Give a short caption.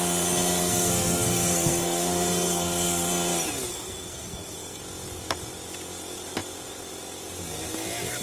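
Small 15 cc four-stroke engine of a 1:8 scale model BAT tracked vehicle running at steady high revs.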